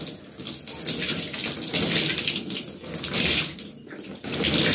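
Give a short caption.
Water pouring and splashing over hair into a bathtub in uneven surges, as the hair is rinsed with diluted apple cider vinegar.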